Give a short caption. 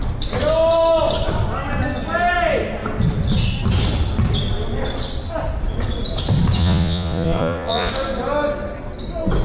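Basketball bouncing on a hardwood gym floor during live play, with players' and spectators' voices in a large gym.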